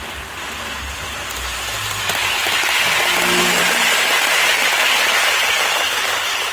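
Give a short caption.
HO-scale model train running past on sectional track.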